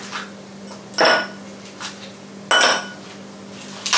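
Ice cubes dropping into an empty tall drinking glass: two sharp clinks about a second and a half apart, each ringing briefly.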